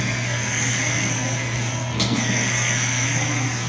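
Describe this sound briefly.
Air hissing, with a whistling edge, into the open air port of a two-post lift's hydraulic cylinder as the ram is pulled out.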